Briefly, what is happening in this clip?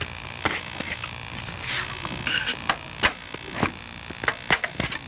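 Screwdriver prying a bicycle tyre off its metal rim: irregular clicks and knocks, about eight scattered through, over a steady hum and tape hiss.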